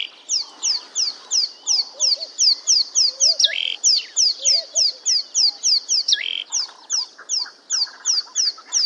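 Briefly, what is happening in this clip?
Small songbirds chirping and twittering: a few short bursts of rapid twittering.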